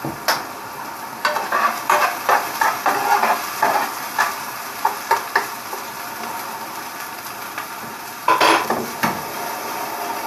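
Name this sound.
frying pan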